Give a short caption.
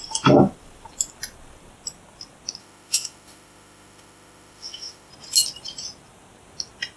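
Gloved hands rummaging through a plastic postal mailing envelope of old padlocks and keys: a few short crinkling rustles and small metal clicks.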